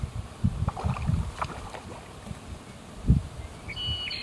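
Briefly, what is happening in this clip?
Outdoor wind noise on the microphone: irregular low rumbles and thumps.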